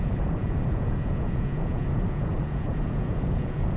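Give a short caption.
Motorcycle riding along with its engine running at a steady low drone under wind and road noise.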